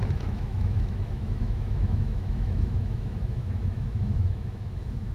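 Steady low road rumble of a car driving through a highway tunnel, heard from inside the car.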